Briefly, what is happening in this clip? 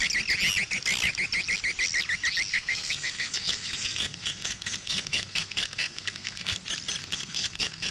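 Recorded swiftlet calls: a dense, steady chorus of rapid, high twittering chirps. It is the lure call that swiftlet houses play from outside speakers to draw the birds in.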